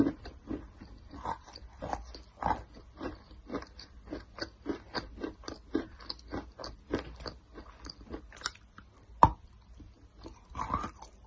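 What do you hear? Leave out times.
Close-up biting and chewing of a lump of clay: irregular crunching as pieces break off and are chewed, with a few loud sharp cracks.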